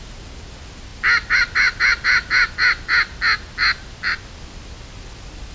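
A run of about eleven mallard hen quacks, evenly spaced over some three seconds and starting about a second in; the last two trail off quieter.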